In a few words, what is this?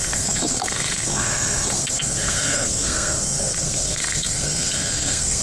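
insects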